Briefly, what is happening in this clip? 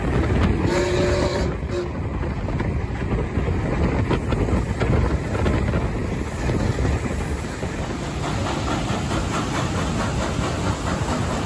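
Steam-hauled train running along the track, heard from an open carriage window: a steady, loud noise of the wheels and the moving train.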